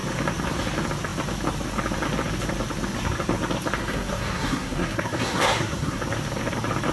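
Tocino boiling in water in a wok: steady bubbling with a fine crackling hiss, briefly louder about five and a half seconds in.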